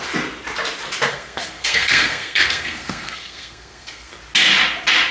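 Scattered knocks, bumps and rustles of objects being handled and moved about, with a sharp clatter about two seconds in and the loudest pair of knocks about four and a half seconds in.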